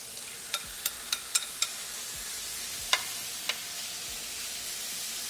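Raw diced chicken breast hitting a hot skillet and sizzling, the hiss starting a moment in and then holding steady. Over it come sharp clicks of a utensil tapping and scraping the pan as the pieces are stirred, most of them in the first half.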